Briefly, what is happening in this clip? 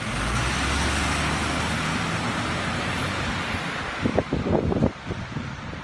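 Fire engine's engine running as it comes down the street, its note falling.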